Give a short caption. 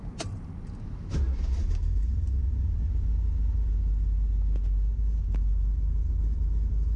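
1965 Corvette L79 327 V8 running, heard from inside the cabin with a loud, deep, steady sound.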